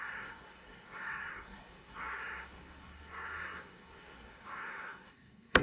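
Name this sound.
crow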